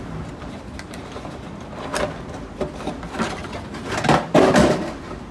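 Cardboard box and packaging being handled as a CPU cooler is taken out of it: scattered light clicks and rustles, with the loudest rustling scrapes about four to four and a half seconds in.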